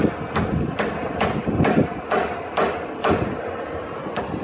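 Hammer striking a torch-heated steel chain ring on a pipe mandrel to form it, a quick run of sharp metallic blows about two to three a second, with a short pause near the end. A steady gas-torch hiss runs underneath.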